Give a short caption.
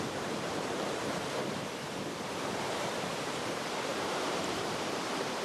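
Heavy ocean surf breaking and churning against black lava rocks.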